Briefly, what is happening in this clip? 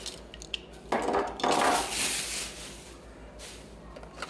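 Die-cast toy cars in plastic blister packs being handled and laid on a wooden table: plastic rustling and clicking in irregular bursts.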